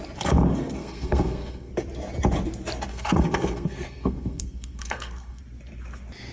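A plastic dryer lint chute being handled while packed lint is pulled out of it by hand: irregular knocks and thunks with rustling of the lint, the loudest knock about half a second in.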